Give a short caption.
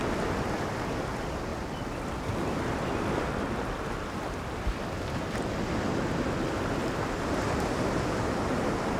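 Ocean surf.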